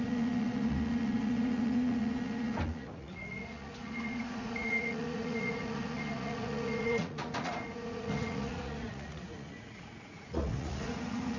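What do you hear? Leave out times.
Press-type garbage truck's hydraulic compactor running with a steady hum while a clear plastic storage box is crushed, cracking and snapping loudly several times.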